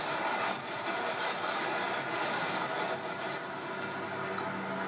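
The Reunification Express passenger train rumbling along the line: a steady rolling rattle with a few faint sharp clicks.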